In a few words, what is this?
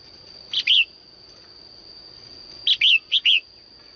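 bulbul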